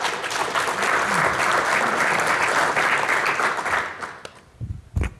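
Audience clapping for about four seconds, then fading out, followed by a few dull low thumps near the end.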